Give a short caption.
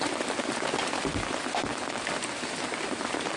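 Steady rain falling, with many scattered sharp ticks of individual drops.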